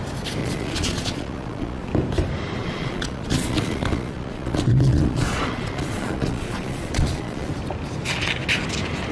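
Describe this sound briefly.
A 15 cm square sheet of paper crinkling and rustling as it is folded by hand into an origami crane, with short scraping sounds as creases are pressed flat and a few dull knocks against the mat.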